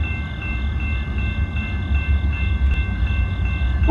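A railroad grade-crossing bell dings steadily, about two and a half strikes a second. About three and a half seconds in, the air horn of an approaching Norfolk Southern GE C44-9W locomotive starts suddenly and loudly, a chord of several notes.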